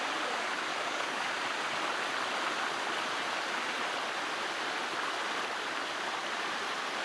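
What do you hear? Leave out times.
Waterfall water rushing steadily as it cascades in shallow sheets over rock.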